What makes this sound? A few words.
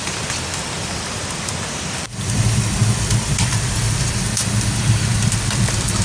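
wood fire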